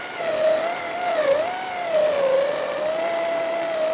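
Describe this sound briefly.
Corded electric drill with a hole saw cutting into a wooden board: a few short trigger blips.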